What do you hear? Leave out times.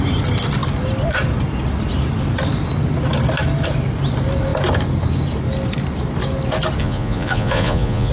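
Small birds chirping with short falling notes over a faint low rumble.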